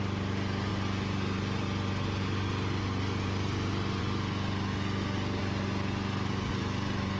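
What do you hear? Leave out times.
Sonalika DI 750 III tractor's diesel engine running loud and steady at one constant pitch under heavy load, pulling two disc harrows through dry soil.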